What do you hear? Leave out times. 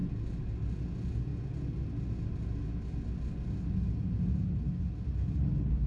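Inside the driver's cab of an NS DDZ double-deck electric train: a steady low rumble with a steady hum.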